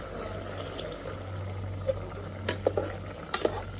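Metal spoon stirring wet rice in an aluminium pot, knocking against the pot a few times in the second half. A steady low hum runs underneath.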